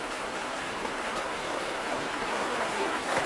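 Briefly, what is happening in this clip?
Stream water flowing in a steady, even wash that slowly grows a little louder.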